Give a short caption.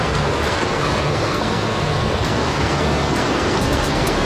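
Steady rush of river water pouring over a small spillway and through the rapids below it, with some wind buffeting the microphone.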